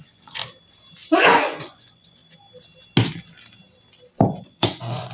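Wet squelching of minced chicken nugget mixture being mixed by hand and then with a spatula in a plastic bowl, with three sharp knocks of the spatula against the bowl in the second half.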